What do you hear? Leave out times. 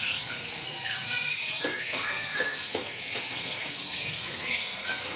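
Many small birds chirping and whistling at once: a dense tangle of overlapping high calls, sweeping whistles and short level whistle notes, with no single bird standing out.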